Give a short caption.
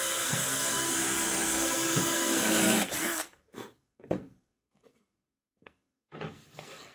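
Cordless drill running and boring into plywood, its pitch dipping a couple of times under load.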